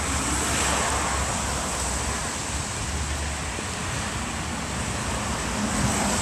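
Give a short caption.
Steady outdoor noise: wind buffeting the microphone over a low rumble of road traffic.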